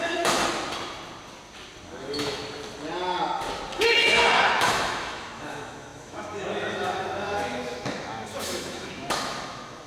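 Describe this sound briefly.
Badminton rackets striking a shuttlecock in a doubles rally.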